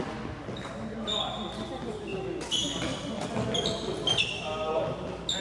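Sneakers squeaking in short chirps on a wooden gym floor during a badminton rally, with several sharp hits of rackets on the shuttlecock.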